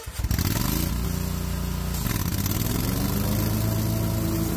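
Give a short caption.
A click.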